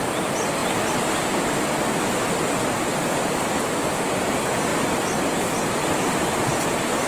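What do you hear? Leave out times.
Mountain river flowing over a riffle: a steady wash of running water, with a few faint high chirps now and then.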